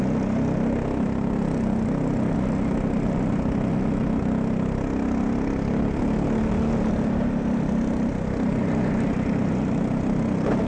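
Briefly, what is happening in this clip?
Racing kart's single-cylinder engine running hard, heard from the driver's seat, its revs rising and falling with the corners.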